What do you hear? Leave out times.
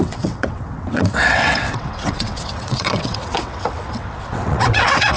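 Plastic engine-bay covers and the air box being handled and pressed into place: scattered clicks, knocks and rubbing.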